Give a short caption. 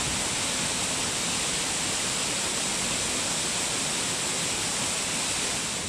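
Waterfall: a steady, even rush of falling water that starts abruptly a moment in after a brief silence.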